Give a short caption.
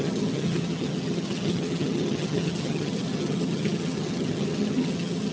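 Steady road noise of a car driving on a rain-soaked expressway in typhoon rain, heard through the dashcam: a low hum of tyres and engine under a hiss of rain and spray on the car.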